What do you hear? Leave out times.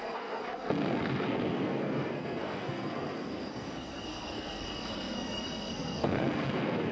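Jet aircraft engine noise, a steady rush with a thin high whine.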